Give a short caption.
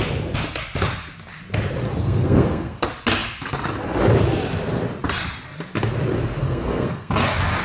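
Irregular thumps and knocks.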